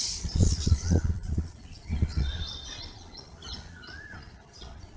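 Birds calling: a short rising-and-falling whistle repeated every second or two, with higher chirps over it. A run of low thumps and rumbles, the loudest sound, comes in the first two or three seconds.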